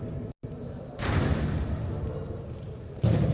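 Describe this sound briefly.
A football being kicked and rebounding off the pitch's side boards: repeated sharp thuds at irregular intervals, each ringing on in a long echo through a large indoor hall.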